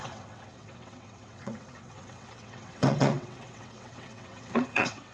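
A spoon knocking against the rim of a pot of biryani rice at the boil: two quick pairs of sharp clanks, about three seconds in and again near five seconds, over a faint steady background.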